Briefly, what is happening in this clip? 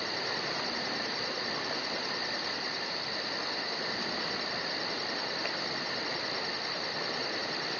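Steady chorus of crickets or similar insects, high and continuous with a fast pulsing trill, over an even rushing creek.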